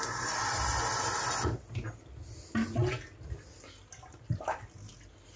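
Tap water running over a vacuum cleaner part being rinsed, stopping about one and a half seconds in, followed by a few light knocks and clicks as the part is handled.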